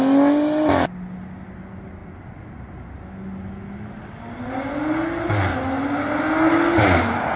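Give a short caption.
Audi S5's turbocharged 3.0-litre V6 through an FI valved catback exhaust and downpipe.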